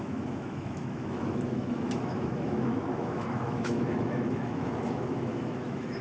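Steady low background rumble, with a few short sharp clicks or snaps scattered through it.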